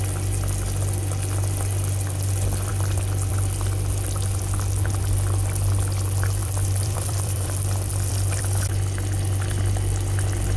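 Potato curry in a thin, watery gravy simmering in a pan, with faint bubbling and small pops, over a steady low hum.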